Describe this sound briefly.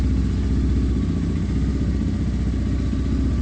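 KYMCO Quannon 150 Fi's single-cylinder fuel-injected engine idling steadily in neutral, with no revving.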